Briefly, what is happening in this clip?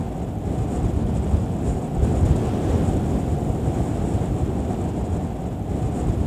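Strong winter storm wind buffeting the microphone, a low rumble that rises and falls in gusts.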